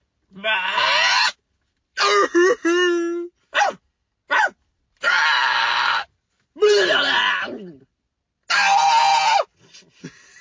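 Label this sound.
human voice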